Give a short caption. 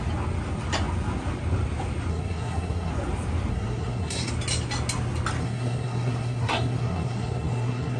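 Dishes and plates clinking now and then as they are handled at a restaurant dish station, over a steady low hum of kitchen machinery.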